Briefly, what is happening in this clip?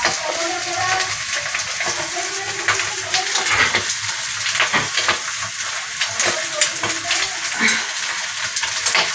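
Boiled taro (arbi) pieces frying in oil in a kadhai, sizzling steadily while a spatula stirs them and knocks against the pan now and then.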